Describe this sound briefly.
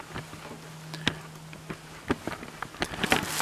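Handling noise.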